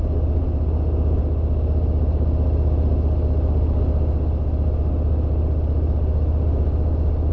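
Harley-Davidson Road King's Milwaukee-Eight V-twin engine running at a steady cruise, a deep, even rumble.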